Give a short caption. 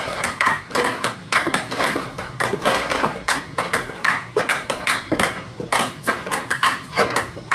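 Ping pong balls served one after another.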